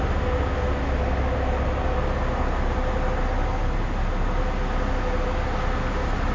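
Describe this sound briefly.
Steady, unbroken mechanical drone of an underground bus station, heavy and low, with several faint steady hums over it, the kind made by idling coach engines and ventilation echoing in the enclosed hall.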